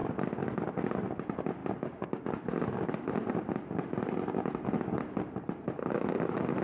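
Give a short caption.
Daytime fireworks going off in a rapid, dense barrage of bangs and crackling reports.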